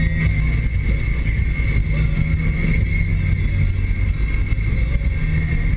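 Engine and road noise heard inside the cabin of a 2013 Nissan Sentra SR, whose 1.8-litre four-cylinder with a CVT is held at steady revs at speed: a loud, steady low rumble with a thin, steady high whine over it.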